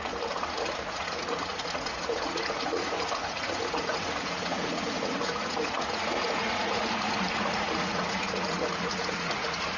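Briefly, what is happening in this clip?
Steady rain on a wet tiled roof, with many small drips and water trickling from the gutter.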